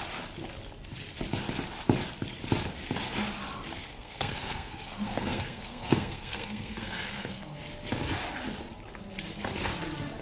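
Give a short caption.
A plastic bag worn over a hand crinkles and rustles as it tosses sauced instant noodles in a steel bowl. The noodles squish wetly, and there are a few sharp clicks.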